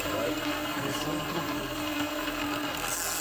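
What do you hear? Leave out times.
Wood lathe running with a steady motor hum while a narrow gouge cuts a spinning pen blank on a pen mandrel.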